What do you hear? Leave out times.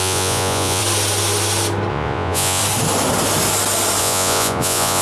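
DeVilbiss SRi Pro spray gun hissing as it lays a light dusting coat of silver paint at about 2 bar, the hiss cutting off briefly several times between passes. A steady low hum of the workshop fans runs underneath.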